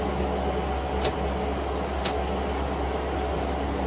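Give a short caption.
Steady background hum and hiss, like a fan or air conditioner running.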